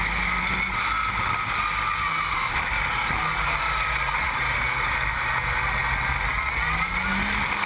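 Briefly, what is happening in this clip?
Škoda 1.8-litre turbo engine of a four-wheel-drive rallycross buggy at racing speed, heard from on board, its revs rising and falling over and over through the lap.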